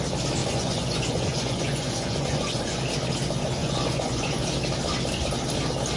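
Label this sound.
room tone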